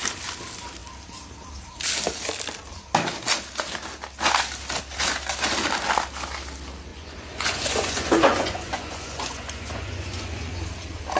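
Crushed ice poured from a plastic bag into a plastic cooler box and pressed down by hand around dessert cups: uneven bursts of crunching, rattling ice and crinkling plastic bag.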